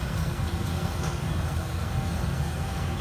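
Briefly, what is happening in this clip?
Kitchen ambience: a steady low hum with a faint steady whine over it, broken by scattered knocks and clinks.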